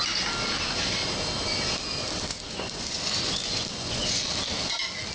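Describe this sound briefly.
Beaten egg sizzling as it is spooned onto bread on a hot flat griddle.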